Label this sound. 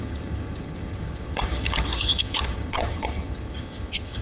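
pocket watch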